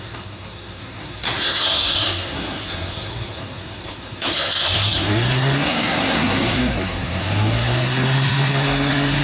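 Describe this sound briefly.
Ford Mustang II engine running at a low idle.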